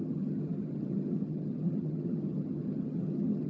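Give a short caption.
Steady cabin rumble of a WestJet Boeing 737 airliner climbing out after takeoff: jet engine and airflow noise heard from inside the cabin, even and deep throughout.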